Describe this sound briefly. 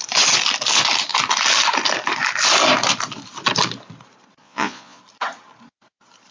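Foil trading-card pack wrappers being crinkled and torn open by hand.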